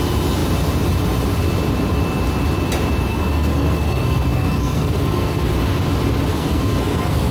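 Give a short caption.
Steady industrial machinery noise in a textile dyeing plant.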